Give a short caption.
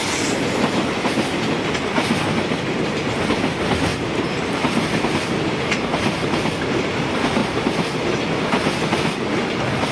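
Container wagons of a long freight train rolling past, their wheels clacking over the rail joints with a steady running noise underneath.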